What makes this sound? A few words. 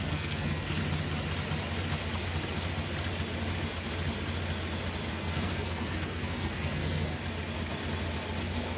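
car engine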